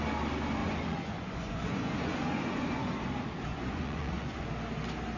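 Diesel engine of a KOBE wheel loader running as the machine drives with its bucket full of rubbish: a steady low drone whose pitch drops a little about one and a half seconds in.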